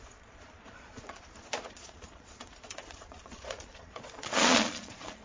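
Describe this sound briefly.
Spade and wheelbarrow digging: the scrape and crunch of a blade in soil and road-chipping gravel, in separate bursts.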